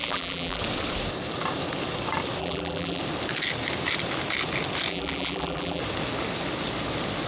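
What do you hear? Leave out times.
Chanterelle mushrooms frying in butter in a pan, a steady sizzle.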